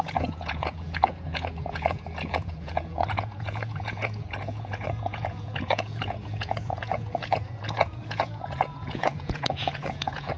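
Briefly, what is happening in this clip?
A dog lapping water and licking peanut butter off a spoon in a stainless steel bowl.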